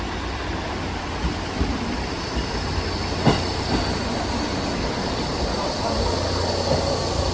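JR Central 313 series electric train pulling into the station and slowing, with the steady rumble of its wheels on the rails growing as it comes alongside. A thin high whine sets in about two seconds in, and there is a single sharp click about three seconds in.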